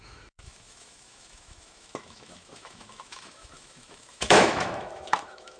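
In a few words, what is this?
bottle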